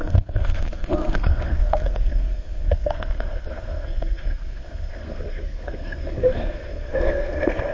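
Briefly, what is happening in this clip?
Water heard through a GoPro's housing underwater.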